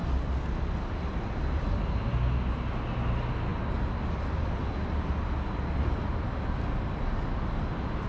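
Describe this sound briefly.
Steady city traffic noise with a low rumble, unchanging throughout.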